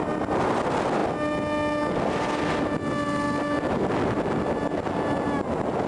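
Wind rushing loudly over the microphone of a camera riding on a Multiplex EasyStar RC plane in flight, with the steady whine of its electric motor and propeller coming in about a second in and dropping away shortly before the end.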